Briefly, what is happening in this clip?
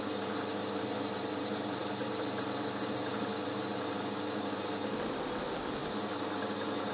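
Small metal lathe running steadily with a humming motor and gear drive while a solid carbide boring bar bores out a stainless steel blank.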